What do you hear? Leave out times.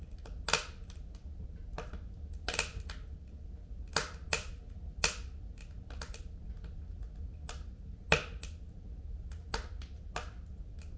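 Wood fire crackling in a home fireplace: irregular sharp pops and snaps, a few much louder than the rest, over a low steady rumble.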